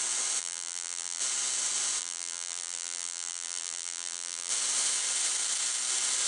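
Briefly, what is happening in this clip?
Kemppi MIG welder arc in short-circuit transfer, laying a fillet weld on a steel T-joint.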